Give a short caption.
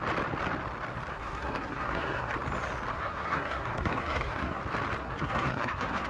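Wind rushing over the microphone of a moving vehicle, a steady rough noise mixed with road and engine noise, with no clear engine note standing out.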